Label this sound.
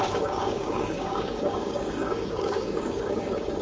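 steam wand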